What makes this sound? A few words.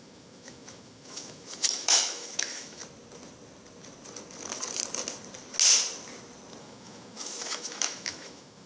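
book pages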